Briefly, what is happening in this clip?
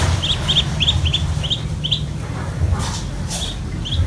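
Muscovy ducklings peeping.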